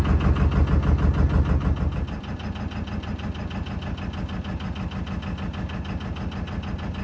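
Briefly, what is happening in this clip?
A narrowboat's inboard engine is running steadily with an even, regular beat while under way.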